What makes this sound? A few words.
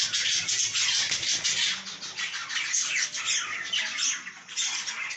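finch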